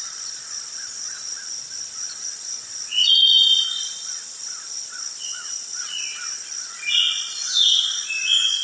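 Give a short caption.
Countryside ambience: insects trilling steadily, a high pulsing trill over a lower dry buzz.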